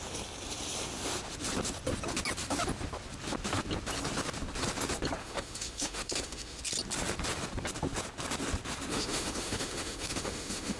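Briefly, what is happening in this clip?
Close rustling and clicking of camping gear being handled and packed away.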